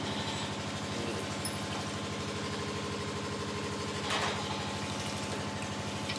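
A steady drone from a running motor or small engine, with a fast even pulse. Over it, brief wet squelches and drips as grated coconut is squeezed by hand and its milk runs into a steel pot, the loudest about four seconds in and another near the end.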